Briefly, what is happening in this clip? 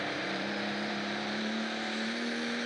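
Pro Stock pulling tractor's turbocharged diesel engine running hard under full load while pulling the weight sled.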